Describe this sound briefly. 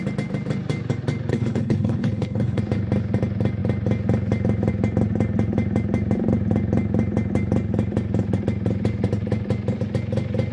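Yamaha F1ZR single-cylinder two-stroke engine running at idle through a 'belahan' aftermarket exhaust, with a crisp, rapid, crackling exhaust note.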